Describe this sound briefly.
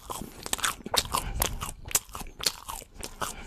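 Close-miked chewing of soft fried German quark balls, with loud wet mouth smacking and a dense, irregular run of clicks and smacks.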